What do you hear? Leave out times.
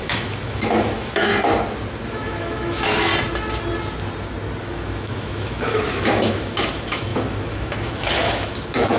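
Wire-mesh frying skimmer knocking and scraping against a metal kadai and plate in irregular clinks as fried corn flakes are lifted out of hot oil, with a light sizzle of the oil.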